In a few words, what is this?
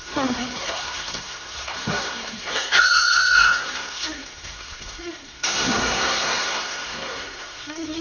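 splash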